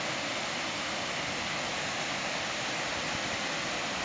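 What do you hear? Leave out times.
The Friaren (Suitor) waterfall in a Norwegian fjord, heard up close: a steady, even rush of falling water.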